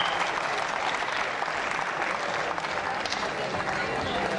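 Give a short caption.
Spectators applauding steadily in a sports hall.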